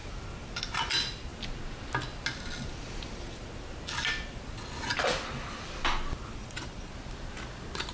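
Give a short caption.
Small perspex sheet scraping and clicking against a cast iron gutter as it spreads fibreglass-reinforced body filler over a hole.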